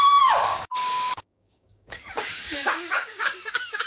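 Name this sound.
beep, laughter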